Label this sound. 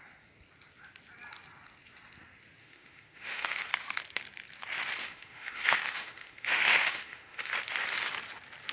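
dry leaves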